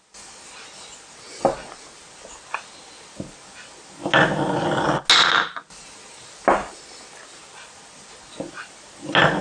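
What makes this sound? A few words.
marble run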